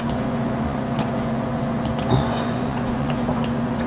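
A few faint, scattered clicks of a computer mouse and its scroll wheel, over a steady low hum.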